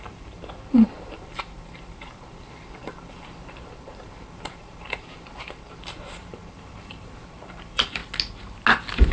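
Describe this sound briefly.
A person eating close to the microphone: soft chewing and biting clicks.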